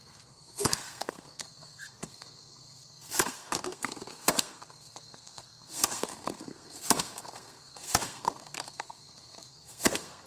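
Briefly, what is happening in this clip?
Axe blade striking into a log in an underhand chop, chopper standing on the log.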